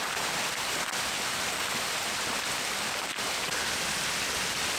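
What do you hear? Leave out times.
The steady rush of a small waterfall running down a rock face.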